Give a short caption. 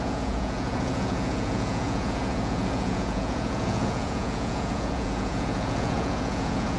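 Farm tractor's diesel engine running steadily as it drives through deep floodwater, with its tyres churning and splashing the water.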